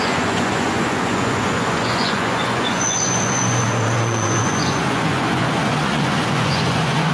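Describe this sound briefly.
Large-scale garden-railway model train running on the outdoor track.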